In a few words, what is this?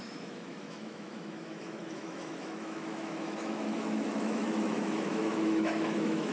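engine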